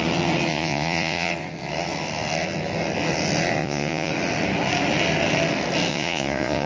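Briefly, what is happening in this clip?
Several motocross motorcycle engines running and revving, their pitch wavering up and down.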